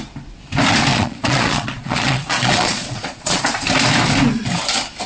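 Shopping bag rustling in irregular bursts as groceries are rummaged out of it.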